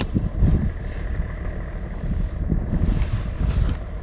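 Low steady drone of a passing boat's engine out on the water, mixed with wind rumbling on the microphone, with a sharp click just after the start.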